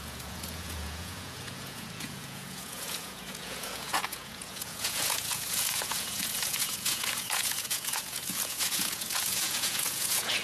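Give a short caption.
Soft, pale, chalk-like blocks being crushed and crumbling into water, making crunching and crackling with sharp little snaps.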